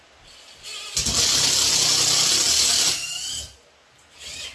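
Cordless drill/driver driving a ceiling-plate mounting bolt: the motor runs for about two seconds and then winds down. A short, quieter sound follows near the end.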